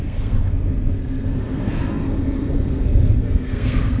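Inside the cab of a Volkswagen camper van driving at town speed: steady low engine and road rumble, with two brief swells of hiss, about one and a half seconds in and again near four.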